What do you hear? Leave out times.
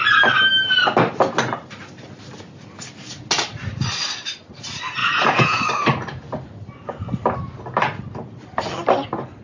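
Metal pipe clamps clinking and knocking against a wooden bed frame as they are set and tightened, in a string of sharp clicks and knocks.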